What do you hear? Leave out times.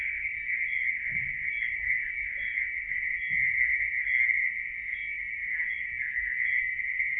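A steady, high-pitched chorus of night insects.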